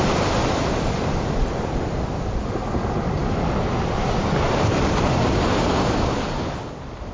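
Ocean surf rushing on a beach, a steady wash of noise that starts suddenly, swells again with a wave about four seconds in, and fades out near the end.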